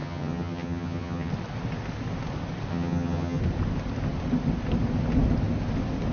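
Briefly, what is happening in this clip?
Steady rain falling on palm fronds and broad leaves.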